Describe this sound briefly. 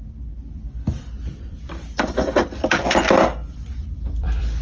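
Jewellery pliers picked up and handled on a tabletop: a couple of light clicks.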